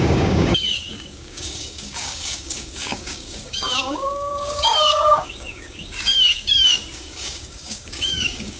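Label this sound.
chicken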